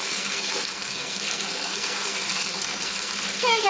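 Water running steadily from a bathtub tap into the tub as it fills. A voice begins near the end.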